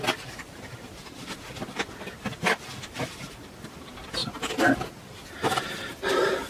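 Scattered sharp clicks and taps of small wooden canvas keys being pushed and wiggled into the corner slots of a canvas stretcher frame, with a longer stretch of handling rustle about five and a half seconds in.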